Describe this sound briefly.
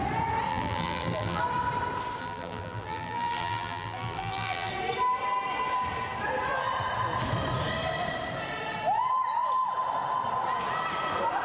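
Basketball game sounds on a wooden sports-hall court: a ball bouncing as it is dribbled, with sharp knocks scattered throughout, under the shouted calls of several players and spectators.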